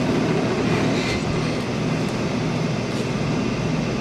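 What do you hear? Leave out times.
Steady background hum and hiss of room noise, with a couple of faint soft rustles.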